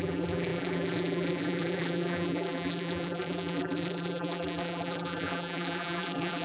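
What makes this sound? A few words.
vehicle engine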